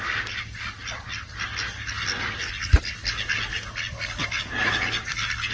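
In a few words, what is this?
ducks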